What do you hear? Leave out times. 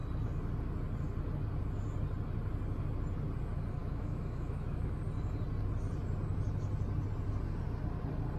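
A steady low engine rumble, like a vehicle running nearby, with faint high chirps above it.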